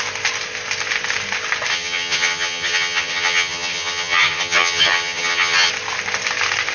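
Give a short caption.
Metal spatula scraping and tossing rice in a hot wok while it sizzles.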